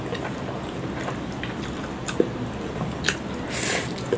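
Close-up eating sounds of a person chewing a mouthful of rice and pork, with small wet clicks. A sharp click comes about three seconds in, followed by a short, louder bite into a pork leg.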